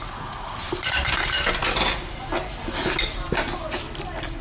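Wooden skewers of chili-oil seafood clattering and scraping against each other and the tray as a bundle is picked up. A dense rattle lasts about a second, then a few lighter clicks.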